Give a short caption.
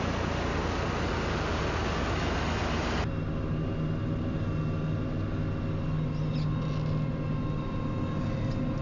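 A tractor's engine runs at PTO speed, driving a rear-mounted Farm King snowblower through heavy, wet snow. Its steady drone sags in pitch and recovers a few times as the blower takes on the heavy snow and drags on the engine. A rushing noise rides over it in some stretches and drops away in others.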